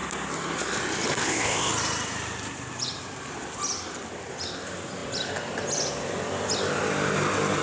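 Street traffic, with motor vehicles passing and the loudest one swelling up near the end. Light regular clicks of sandal footsteps on tarmac come about once a second through the middle.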